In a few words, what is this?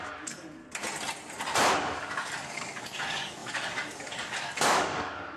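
pistol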